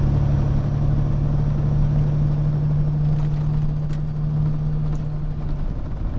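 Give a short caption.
Peterbilt 379 semi-truck driving at road speed, heard from inside the cab: a steady low engine drone over road rumble.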